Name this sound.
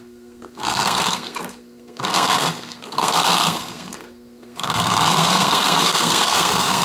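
toy train motor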